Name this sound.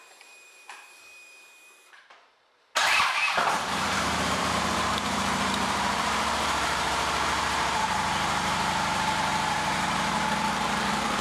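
motorcycle engine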